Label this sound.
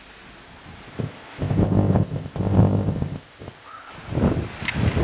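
wind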